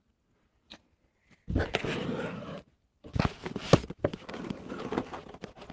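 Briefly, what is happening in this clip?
Handling noise from the camera being picked up and moved.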